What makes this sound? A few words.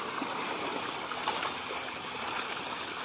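water splashing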